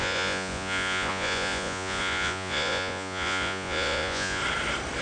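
A man panting hard, out of breath after exertion, with quick, even breaths about one and a half a second.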